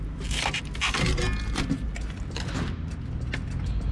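Rotten wood from a caravan's floor corner being broken and pulled away by hand: a few sharp cracks and crackles of crumbling, rotted timber.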